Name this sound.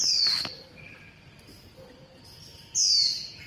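animal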